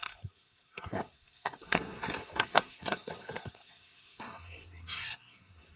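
Plastic case of a portable radio handled and turned over by hand: a quick, irregular run of clicks, taps and knocks, thickest in the middle, with a brief rub about five seconds in.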